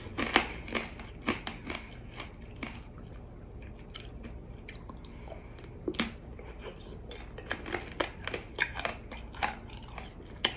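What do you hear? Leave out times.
Close-miked biting and chewing of tanghulu: the hard sugar shell on tangerine, cherry and green grape skewers cracks and crunches in sharp, irregular snaps.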